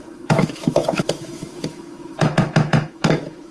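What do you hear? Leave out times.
Wooden spoon stirring dry corn flour and cassava flour in a plastic measuring jug: a run of quick light taps and scrapes against the jug.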